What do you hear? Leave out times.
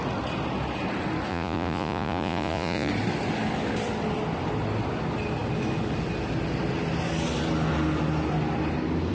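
Road traffic.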